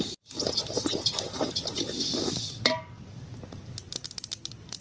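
Sesame seeds being stirred with a wooden spoon in an aluminium pot while roasting, a dense rustling patter. About three seconds in the stirring stops with a short ringing clink as the spoon is set down in the pot. After that come quieter scattered ticks of the hot seeds popping.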